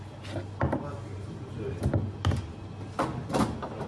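Sharp metal clacks and knocks from espresso-making: a portafilter being tamped and handled, then fitted into the espresso machine's group head. There are several separate clacks, the loudest around halfway, over a steady low hum.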